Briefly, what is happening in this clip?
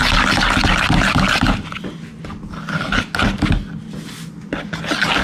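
Fork beating cream cheese and maple syrup into frosting in a mixing bowl, in rapid, even strokes against the bowl.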